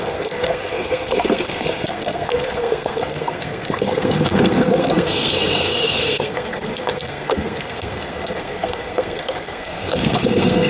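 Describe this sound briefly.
Scuba diver breathing through a regulator underwater.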